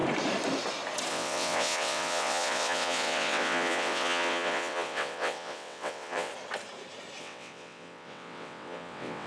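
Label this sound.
tram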